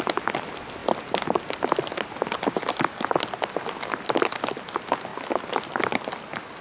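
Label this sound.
rain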